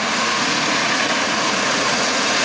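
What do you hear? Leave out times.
John Deere 7290R tractor running with a KRM topper cutting grass.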